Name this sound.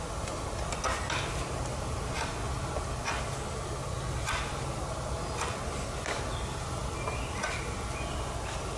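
hand saw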